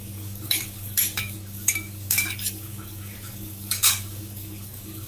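Steel spoon clinking and scraping against steel bowls as chopped coriander leaves are pushed out of a small bowl: a string of sharp, irregular clinks, the loudest about four seconds in. A steady low hum runs underneath.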